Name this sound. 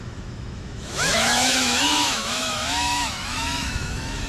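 drone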